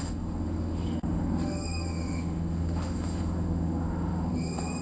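A bird calling: a high, drawn-out note repeated about every three seconds, heard twice, over a steady low hum.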